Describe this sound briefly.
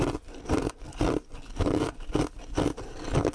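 Thin sheets of ice being bitten and chewed, heard close to the microphone.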